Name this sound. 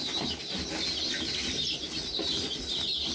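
chicks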